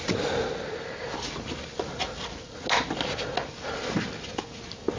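Scattered small clicks and knocks of scooter air-filter parts being handled and fitted, with one sharp click about three seconds in.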